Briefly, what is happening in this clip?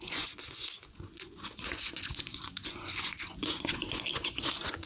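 Close-miked crunching and chewing of sauce-coated fried chicken, with wet, irregular crackles of the crispy coating being bitten and chewed.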